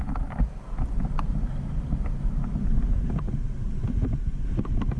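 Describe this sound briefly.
Wind buffeting a helmet-mounted camera and tyres rolling over a dirt trail during a fast mountain-bike descent, with frequent sharp knocks and rattles from the bike over bumps and ruts.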